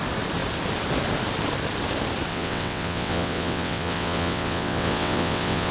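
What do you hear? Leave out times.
Hotliner's electric motor and propeller running at full power with a steady whine over rushing air.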